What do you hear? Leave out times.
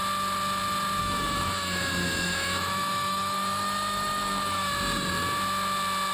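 Trex 450-clone electric RC helicopter in flight, heard from a camera mounted on its frame: a steady high whine from the motor, gears and rotor. Its pitch dips briefly a few times, with low rushing swells of air now and then.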